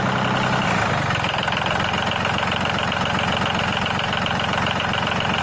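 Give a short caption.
Small electric motor running loud and steady, driving a belt pulley and gears that rock a toy rice-pounding lever.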